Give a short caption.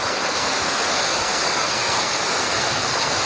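Heavy rain pouring down on dense foliage and the ground as a steady, loud hiss.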